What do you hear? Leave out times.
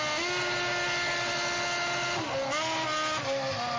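Toyota Formula One car's V8 engine revved while standing still. Its pitch steps up and down, holding steady at several rev levels between quick blips.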